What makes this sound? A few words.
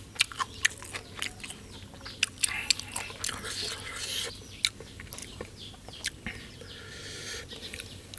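chewing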